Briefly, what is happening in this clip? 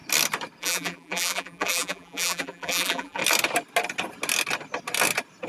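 Hands of an old mechanical wall clock being turned with the fingers to set the time.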